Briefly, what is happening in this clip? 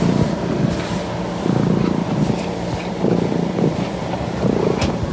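Domestic cat purring, a faint, steady, pulsing purr with the cat right against the microphone: a contented purr.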